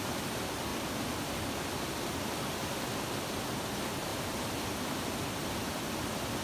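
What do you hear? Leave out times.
Small waterfall cascading over rocks: a steady, unbroken rush of white water.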